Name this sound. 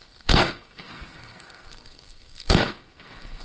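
rifle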